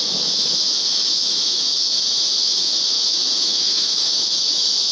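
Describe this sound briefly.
Forest insect chorus: a loud, steady, high-pitched drone with no breaks or pulses.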